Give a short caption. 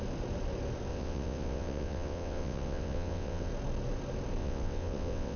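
Light aircraft engine running steadily, heard loud from inside the cockpit as the plane moves along the runway.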